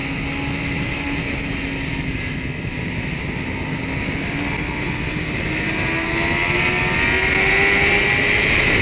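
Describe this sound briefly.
Kawasaki ZX-10R's inline-four engine heard onboard at speed. The engine note holds steady.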